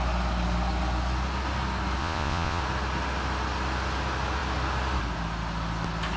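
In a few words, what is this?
skid steer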